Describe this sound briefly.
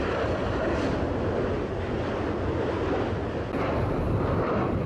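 A newly opened volcanic fissure erupting: a loud, steady rushing noise with a few short cracks scattered through it.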